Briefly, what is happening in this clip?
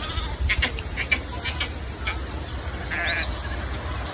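A herd of goats bleating: a few separate high-pitched bleats.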